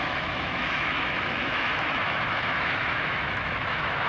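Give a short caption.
Jet airliner engines.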